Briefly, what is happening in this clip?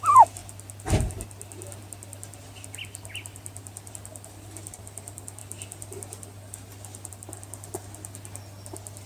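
Skinny pig (hairless guinea pig) giving short, scattered squeaks, single and in quick pairs.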